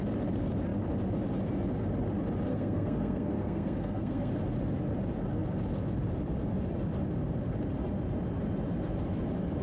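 Loud, steady rumble inside the cabin of an Airbus A320 rolling down the runway at speed just after touchdown: engine and wheel noise from the landing rollout.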